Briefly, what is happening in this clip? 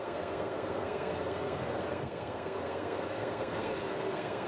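Class 43 HST diesel power car running steadily while standing, a loud unbroken engine sound with a steady whine on top.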